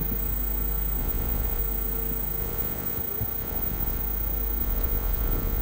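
Steady, faint electrical mains hum.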